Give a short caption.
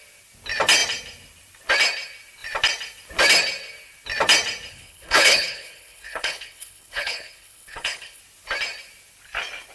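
Steam locomotive starting a heavy freight train.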